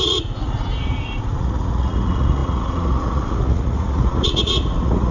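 Steady engine, road and wind rumble of a motorcycle riding through city traffic, with a short horn toot just after the start and a quick burst of toots about four seconds in.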